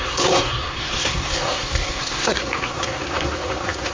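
Thick curry of chicken feet and potatoes bubbling and simmering in a karahi over a wood fire, a steady patter of small pops. A few sharp clinks and knocks stand out, the loudest about two and a half seconds in.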